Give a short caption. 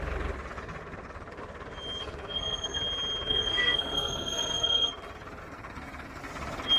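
IMT 577 DV tractor's diesel engine running steadily under load while pulling a three-shank subsoiler through the ground.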